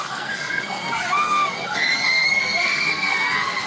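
Many riders screaming together on a swinging, spinning carnival thrill ride, long high screams overlapping one another.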